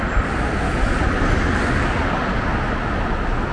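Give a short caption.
Steady road and traffic noise heard from a moving electric bike on a city road: an even hiss over a low rumble.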